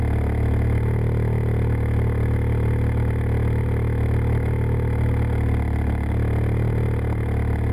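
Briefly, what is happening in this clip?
Motor and propeller of a radio-controlled model aircraft, heard from the camera riding on it, running steadily under power with a rush of air noise.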